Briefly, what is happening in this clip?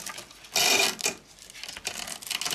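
Irregular rustling and scraping of 3D-printer wiring and braided cable sleeving being pulled and handled by gloved hands.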